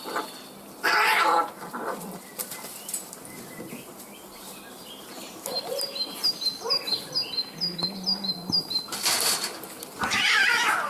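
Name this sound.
cat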